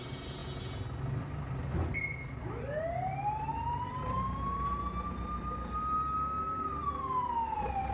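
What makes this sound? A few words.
siren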